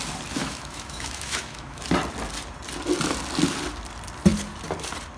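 Plastic wrap crinkling and rustling as plastic-wrapped glass lids and a nonstick pot are handled in a cardboard packing box. There is a dull thump about four seconds in.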